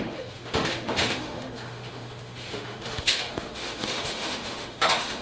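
Kitchen prep at a wooden cutting board: about five sharp knocks and clatters as raw beef rib meat and a knife are handled, the loudest at the start and about four and a half seconds in, over a low steady hum.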